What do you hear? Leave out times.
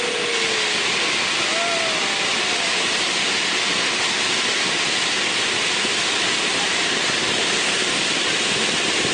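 Fireworks ground fountains spraying sparks.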